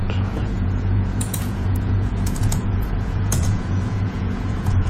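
Computer keyboard typing: scattered, irregular key clicks over a steady low hum.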